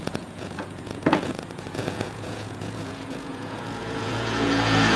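A single sharp knock about a second in, then an engine hum that grows steadily louder over the last couple of seconds.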